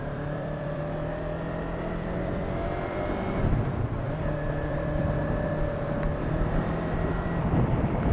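Yamaha YZF-R3's parallel-twin engine running under way at steady revs, over wind and road noise. The revs climb a little, then drop about three and a half seconds in and hold steady again.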